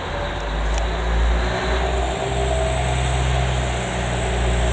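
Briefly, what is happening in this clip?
KiHa 110 series diesel railcar passing slowly at close range, its underfloor diesel engine running with a steady low drone and hum that grows gradually louder as the cars go by.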